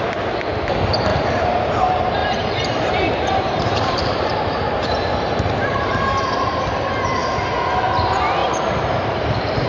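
A youth basketball game in a large gym: a basketball bouncing on the hardwood floor over a continuous din of players' and spectators' voices, the whole echoing in the hall.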